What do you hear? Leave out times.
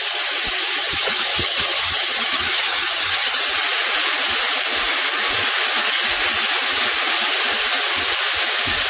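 Water poured into a hot oiled frying pan, sizzling with a loud, steady hiss as it boils off in steam.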